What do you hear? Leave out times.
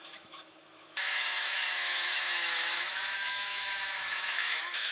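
Abrasive cut-off saw's disc grinding through square metal tubing: a harsh, steady scraping noise with a whine that wavers as the disc bites.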